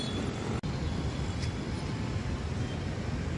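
Steady street traffic noise, with motor vehicles running and a low continuous rumble. The sound cuts out for an instant about half a second in.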